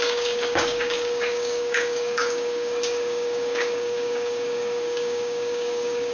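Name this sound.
chewing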